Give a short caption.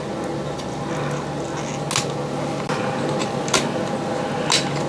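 About six faint, irregularly spaced sharp clicks as rubber bands are lifted one by one off the pegs of a plastic Rainbow Loom with a hook.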